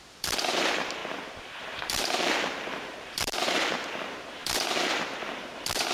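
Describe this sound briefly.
AR-15 rifle firing American Eagle XM856 5.56×45 mm tracer rounds.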